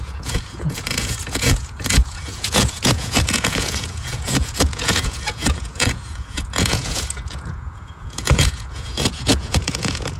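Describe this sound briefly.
A metal digging blade scraping and chopping into loose soil and dry leaf litter: an irregular series of sharp scrapes and crunches with soil crumbling.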